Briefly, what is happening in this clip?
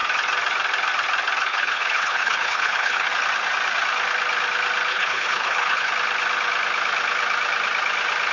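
Ford 4560 tractor's three-cylinder diesel engine idling steadily, just after being started.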